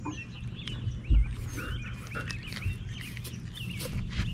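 A quick run of short, high, wavering animal calls, several a second through the middle, with a single dull thump about a second in.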